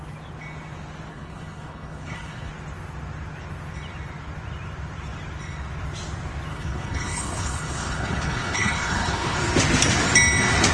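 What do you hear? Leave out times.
Diesel-hauled freight train approaching and passing.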